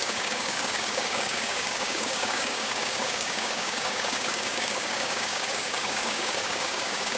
Park Springs Park, Bentonville, Arkansas, USA - Park Springs Park Spring
Park Springs Park spring
23 April 2022, ~14:00